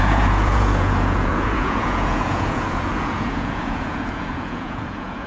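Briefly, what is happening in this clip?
A car driving past on the road.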